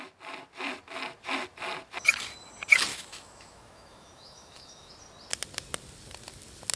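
Hand saw cutting through a log, about six quick even strokes, followed by two sharp cracks. Near the end, the scattered pops and crackle of a wood campfire.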